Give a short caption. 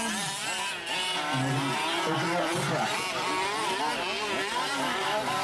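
Several 1/5-scale gas RC trucks' small two-stroke engines revving up and down together as they race, their pitches rising and falling and overlapping.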